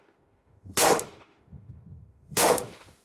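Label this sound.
gunshot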